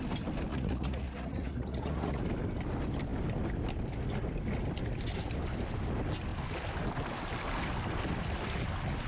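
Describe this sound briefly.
Wind buffeting the boat-mounted camera's microphone while a small sailing dinghy moves through choppy water, with water rushing and splashing along the hull and sharp ticks scattered throughout.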